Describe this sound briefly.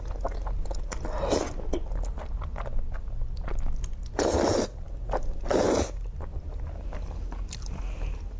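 A person eating jajangmyeon (black bean sauce noodles), close to the microphone.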